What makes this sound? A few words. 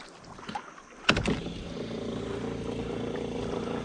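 kayak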